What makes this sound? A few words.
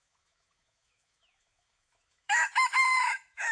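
junglefowl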